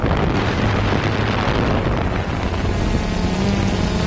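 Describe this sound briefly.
Electric motors and propellers of an RC aircraft running, heard from the camera it carries, with wind rushing over the microphone.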